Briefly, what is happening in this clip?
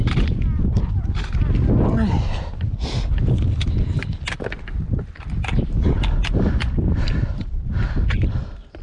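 Wind buffeting the microphone in a steady low rumble, broken by many sharp clicks and knocks of aluminium trekking-pole tips and boots striking rock during a scramble over boulders.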